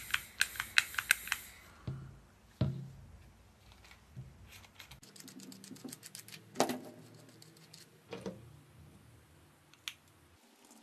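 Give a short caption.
Small hard plastic and metal clicks, taps and knocks as a Dremel VersaTip butane soldering iron is handled and taken apart.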